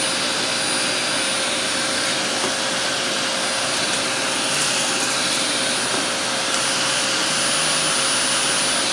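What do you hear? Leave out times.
Canister vacuum cleaner running steadily as its floor head is pushed across a wooden floor.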